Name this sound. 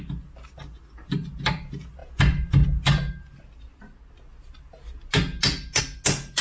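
hammer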